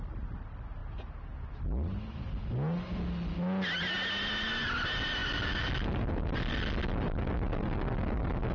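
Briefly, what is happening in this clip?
Car with a newly fitted Fujitsubo aftermarket exhaust pulling away.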